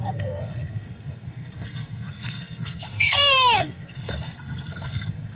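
Water sloshing faintly as a child wades through a muddy, flooded rice-field ditch. About three and a half seconds in comes one short, loud call that falls in pitch.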